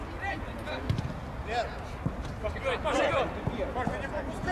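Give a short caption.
A few sharp thuds of a football being kicked, with players' shouts and calls in between.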